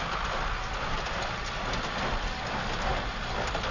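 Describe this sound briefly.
Tractor engine running under load while driving a Ford small square baler, the baler's plunger knocking in a steady rhythm as it packs hay into bales.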